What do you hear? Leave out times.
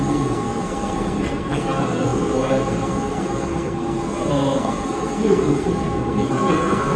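Wide-format roll-to-roll UV printer running, its printhead carriage shuttling back and forth along the gantry with a steady mechanical whir and a constant high whine.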